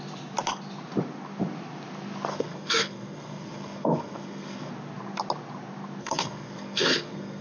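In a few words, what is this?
computer mouse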